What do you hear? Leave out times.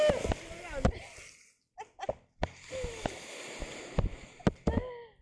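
Surf surging and splashing up a sand beach.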